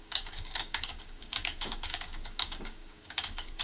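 Computer keyboard typing: quick runs of keystrokes, with a short pause about three seconds in.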